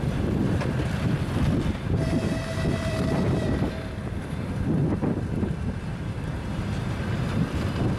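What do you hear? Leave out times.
EP1M electric locomotive and its passenger coaches rolling slowly into the station. The wheels rumble steadily on the rails, with repeated clicks over the rail joints.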